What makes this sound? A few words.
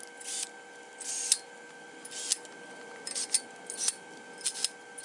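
power tool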